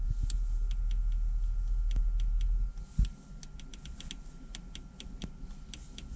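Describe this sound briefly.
Detented FMS knob on a Garmin G1000 display clicking as it is turned, in quick irregular runs of clicks, while a waypoint name is spelled out letter by letter.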